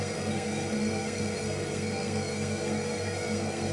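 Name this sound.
hum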